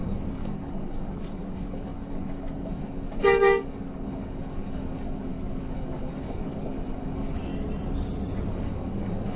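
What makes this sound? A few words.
bus horn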